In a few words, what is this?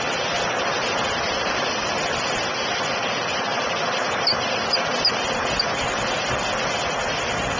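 noise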